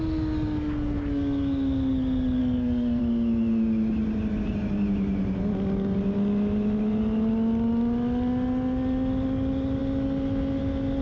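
Honda CBR600RR's inline-four engine heard from the rider's seat, with wind rush over it. The engine note sinks slowly through the first half, then climbs back and holds steady at a cruise.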